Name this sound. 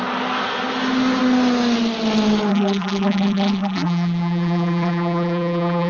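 race car engine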